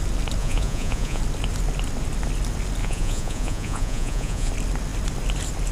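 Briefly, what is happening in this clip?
A cat licking soft jelly from a small plastic cup.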